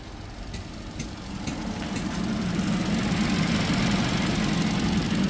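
Opel Corsa's naturally aspirated 1.4 Ecotec four-cylinder petrol engine idling after a coolant refill, run to bleed air from the cooling system. The electric radiator fan comes on about one and a half seconds in and keeps running as a steady rush over the idle.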